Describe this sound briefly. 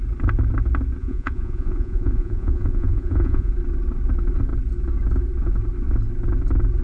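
Vehicle driving along a dirt track: a steady low rumble of engine and tyres.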